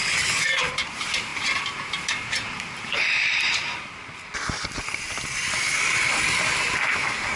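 Clicks, clanks and scraping of a worker climbing down a steel ladder and stepping across a roof onto metal grating, with a short loud rushing burst about three seconds in and a steady hiss near the end.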